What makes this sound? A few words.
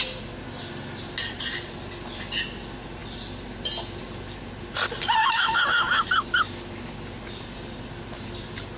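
cutlery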